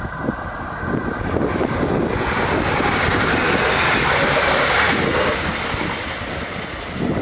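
Regional passenger train passing over a level crossing, building from about one and a half seconds in, loudest in the middle and easing off over the last few seconds. There is wind on the microphone.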